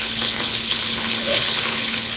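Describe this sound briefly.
Curry leaves and green chillies sizzling in hot oil with mustard seeds and cumin, a steady frying hiss with faint crackles.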